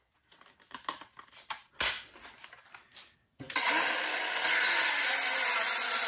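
Milwaukee M12 Fuel 5-3/8-inch cordless circular saw, running on a small 2 Ah battery, crosscutting a 2x4. It starts about three and a half seconds in and cuts for about three seconds, then stops. Before it come light handling clicks and one sharp click about two seconds in.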